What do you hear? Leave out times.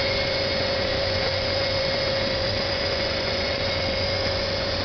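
Align T-Rex 450 SE electric RC helicopter in flight.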